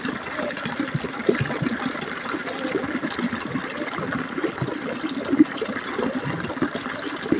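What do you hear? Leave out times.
Scrapes and light knocks of a knife cutting and prying at the wooden top of a hollow-log beehive, over a steady background of trickling water.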